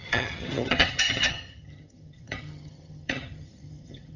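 Metal spoon scraping and clattering in a glass bowl as Brussels sprouts are scooped out onto a plate, followed by two separate clinks of utensil on dish about two and a half and three and a half seconds in.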